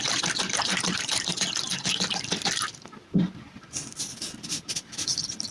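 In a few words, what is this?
rust scraping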